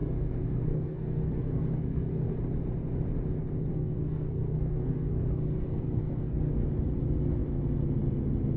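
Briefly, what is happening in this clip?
2021 Aprilia Tuono V4's engine running through an SC Project SC1-R carbon slip-on exhaust, holding fairly steady revs on the move.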